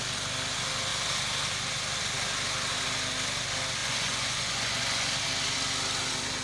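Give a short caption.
Vehicle engine idling steadily.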